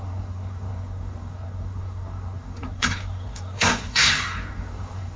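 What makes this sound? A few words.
air rifle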